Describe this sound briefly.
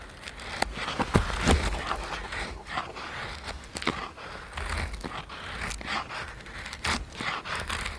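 A knife blade shaving thin curls off a dry wooden stick to make a feather stick.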